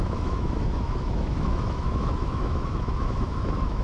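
Wind rushing over the microphone of a moving Honda Click 125 scooter, with a faint steady whine under it.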